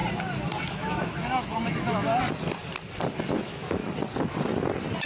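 Background voices of players and onlookers at an outdoor youth baseball game, with a few sharp claps or knocks about halfway through.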